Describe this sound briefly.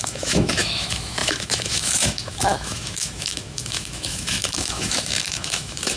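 Foil Pokémon booster pack wrapper being torn open and crinkled by hand, an irregular run of crackling rips and rustles.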